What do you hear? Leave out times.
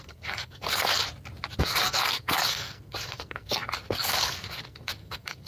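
Hands pressing, crumbling and raking a heap of crunchy, grainy dirt in a plastic basin: irregular crunching and crackling.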